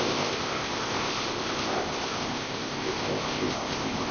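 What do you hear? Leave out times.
Water churning and rushing in a canal lock chamber as the lock fills.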